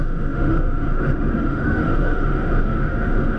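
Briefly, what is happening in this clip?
Cub Cadet LTX1050 lawn tractor's engine running steadily under load while plowing snow. A steady high whine sits over the engine's rumble.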